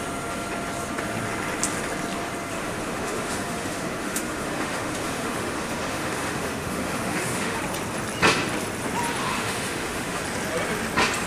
Paris, France - Austerlitz station
A long ride into the Paris metro and the Austerlitz station.
Entrance of the metro, travel into the metro, going out during long tunnels, announcements of the Austerlitz station, some trains arriving, lot of people going out with suitcases.